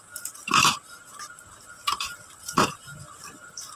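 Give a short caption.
Crisp pieces of fried semolina flatbread clattering and crunching in a plastic food chopper bowl as they are loaded and ground.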